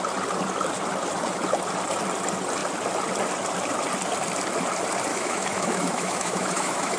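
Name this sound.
stream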